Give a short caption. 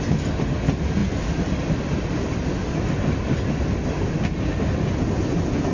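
Norfolk Southern freight train's open-top hopper cars rolling past at close range, their steel wheels on the rails making a steady, unbroken rumble.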